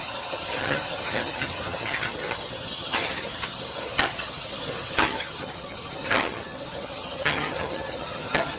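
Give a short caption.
Metal scrap being tipped from a metal bowl into a large metal pan on a charcoal furnace.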